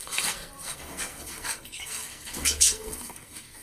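Cockatiel chicks giving raspy, hissing begging calls in short irregular bursts while being handled, the loudest burst nearly three seconds in.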